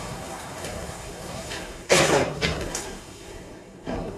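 Sliding car doors of a 1999 Schindler traction elevator closing, shutting with a loud knock about two seconds in, followed by a softer knock near the end.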